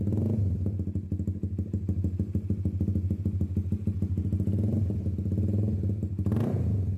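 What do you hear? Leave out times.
Honda CBR150R's 150 cc single-cylinder engine running through an Austin Racing aftermarket exhaust, idling steadily and revved with the throttle.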